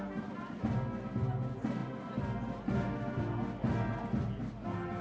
Poschiavo, Schweiz - Blechmusik von Poschiavo
Blechmusik in Poschiavo / Puschlav in der italienischen Schweiz zum Nationalfeiertag